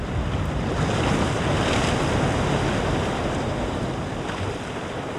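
Sea waves crashing on the rocks and washing back, a steady surf noise that swells louder about a second in and eases off again after about three seconds.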